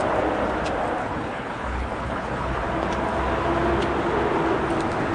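Steady city street background noise with distant traffic, and a faint steady hum in the second half.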